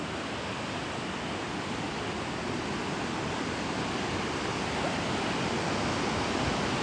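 Storforsen rapids on the Pite River: wild water rushing in a steady, dense noise that grows slightly louder toward the end.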